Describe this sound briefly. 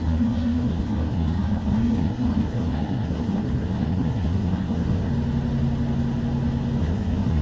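City bus engine idling at a standstill, heard from inside the cabin.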